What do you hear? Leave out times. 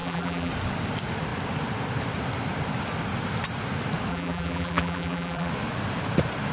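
Open wood fire crackling, a steady hiss with occasional sharp clicks.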